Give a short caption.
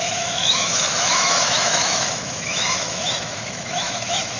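A radio-controlled truck driving at a distance, its motor whining up and down in many short revs over a steady hiss.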